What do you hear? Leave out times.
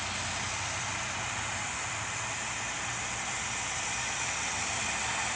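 Steady hiss of water running in through the float fill valve into the shallow basin, with a faint low hum coming and going underneath.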